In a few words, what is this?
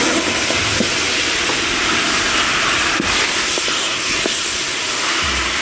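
frying meat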